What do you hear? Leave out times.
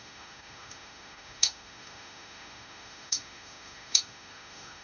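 Computer mouse button clicks.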